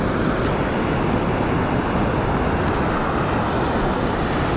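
Ocean surf breaking close on a steep beach, a steady loud rush of waves washing up the sand.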